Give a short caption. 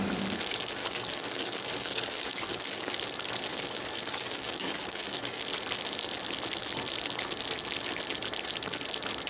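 A spatula stirs and scrapes thick tomato sauce in a cast-iron skillet.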